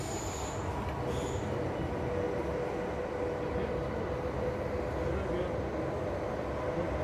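Inside an MTR M-Train subway car running through a tunnel: the steady rumble of wheels and running gear with a steady mid-pitched whine. A brief high-pitched tone sounds twice in the first two seconds.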